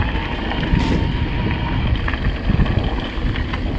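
Wind noise on the microphone over the rumble of mountain-bike tyres rolling on a dirt trail, with a few sharp clicks and rattles from the bike.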